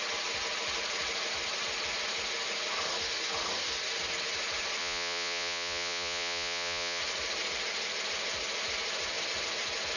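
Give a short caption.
Newly rebuilt Mopar 383 big-block V8 running steadily on an engine stand, its exhaust going through headers into 40 series Flowmaster mufflers. Loud, even engine and exhaust noise.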